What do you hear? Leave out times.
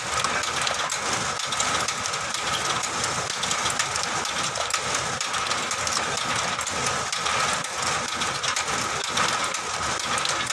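Cashew processing machine running steadily, with a steady whine and a dense, continuous rattle of split cashew shells and kernels.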